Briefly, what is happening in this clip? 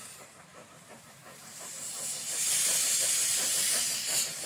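Steam locomotives hissing loudly as they let off steam, in two long spells with a lull between.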